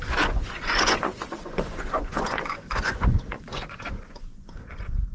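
Hiking footsteps crunching and clattering over loose, platy rock scree, stones shifting and knocking together underfoot in an uneven rhythm. The steps get quieter about four and a half seconds in.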